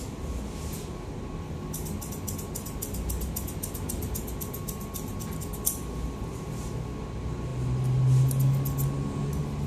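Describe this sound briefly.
Hair-cutting scissors snipping in quick runs of short, crisp snips as hair is cut over a comb, with pauses between the runs.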